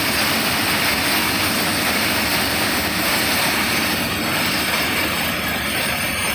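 Open-top freight wagons of an Indian Railways goods train rolling past: a loud, steady rumble of steel wheels on the rails, easing slightly near the end.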